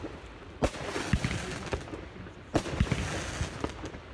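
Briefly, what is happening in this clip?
A 20-shot firework cake firing.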